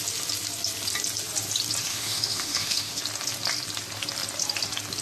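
Chopped onions frying in hot oil in a karai: a steady sizzle dotted with many small crackles and pops.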